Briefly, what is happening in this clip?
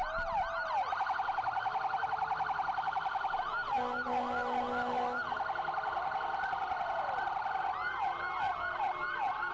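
Several emergency-vehicle sirens wailing and yelping at once, their rising and falling sweeps overlapping.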